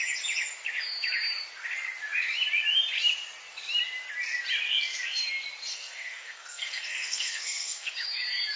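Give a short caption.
Small birds chirping and calling, with many short, quick chirps and whistles overlapping throughout over a faint steady hiss.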